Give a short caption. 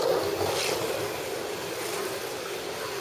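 Kyosho dNaNo 1:43-scale electric RC cars running round a tabletop track.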